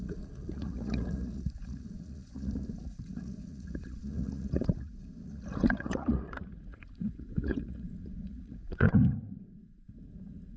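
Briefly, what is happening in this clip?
Boat on open water.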